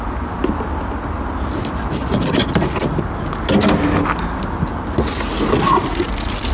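Cardboard box being opened: a blade scraping through the packing tape, then the box flaps scuffing and clicking as the lid is lifted, giving a run of scattered short scrapes and clicks.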